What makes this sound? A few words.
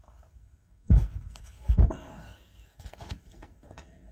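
card handling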